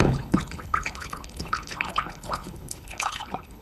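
Wet mouth sounds against a dome of frozen coloured ice, with melt water dripping and trickling from it into a glass mug below: a stream of short, irregular wet clicks.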